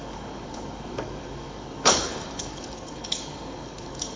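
Metal clicks and clinks of locking pliers being worked on a key switch in a sheet-metal tractor-style console. The loudest is a sharp snap about two seconds in, followed by three lighter clicks.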